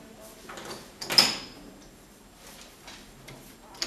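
A few sharp knocks and clatters of objects being handled, the loudest about one and a half seconds in with a short high ring, and another near the end.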